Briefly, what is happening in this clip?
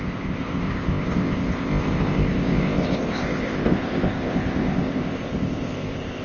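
Electric locomotive running light, without carriages, passing close by on the track.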